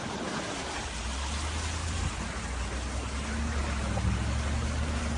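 Steady rushing noise of wind and water spray over a low engine drone, from a pickup truck towing a rider on a board through a water-filled ditch.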